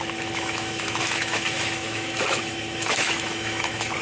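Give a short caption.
A pole and dip net sloshing through shallow canal water among water hyacinth.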